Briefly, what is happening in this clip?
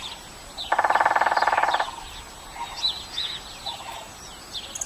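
Small songbirds calling outdoors.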